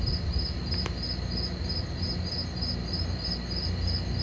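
Night insects chirping in a steady high-pitched rhythm, about three pulses a second, over a constant low rumble.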